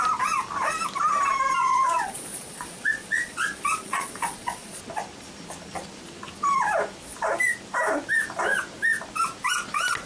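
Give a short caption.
Two-week-old Labrador retriever puppies whimpering.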